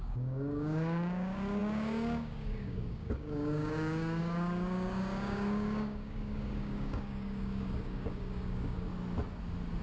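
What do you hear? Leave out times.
Nissan 350Z's 3.5-litre V6 idling steadily.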